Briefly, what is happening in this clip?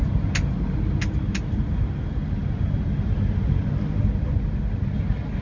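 Bus engine running with a steady low rumble heard from inside the passenger cabin as the bus moves off.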